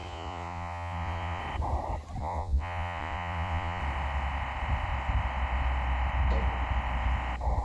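VARA FM modem data being sent and received over the Icom IC-705 during a Winlink email session on 2 meters: a steady hiss of data noise with a sharp upper edge, broken twice by brief pauses, about one and a half seconds in and near the end. Low wind rumble underneath.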